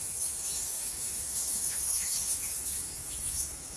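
A colony of bats roosting in a cave, squeaking and chattering in a dense high-pitched twitter. It drops away near the end.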